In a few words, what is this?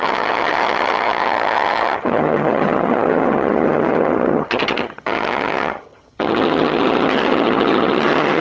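gunfire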